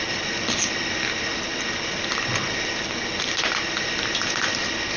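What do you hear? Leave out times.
Wet squishing and soft crackling as a raw mackerel's head is pulled off and its guts come out with it.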